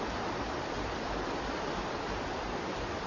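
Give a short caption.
Steady, even rushing noise with no distinct events, like flowing water or wind.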